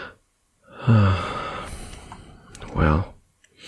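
A man's soft sigh close to the microphone about a second in: a low voiced start trailing off into a long breathy exhale, then a shorter voiced breath near the three-second mark.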